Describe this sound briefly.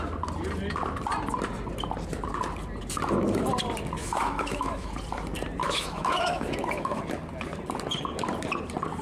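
Pickleball paddles striking the hard plastic ball in repeated sharp pops, from this rally and the neighbouring courts.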